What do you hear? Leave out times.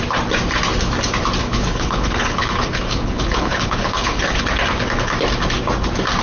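Spoon stirring protein powder into plain Greek yogurt in a bowl: a run of quick, irregular clicks and scrapes of the spoon against the bowl.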